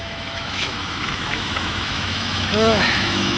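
Heavy rain pouring down, with wind buffeting the microphone, the noise slowly growing louder.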